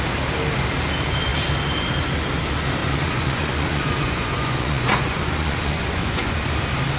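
Steady low vehicle rumble, with a short click about one and a half seconds in and a sharper one about four and a half seconds in.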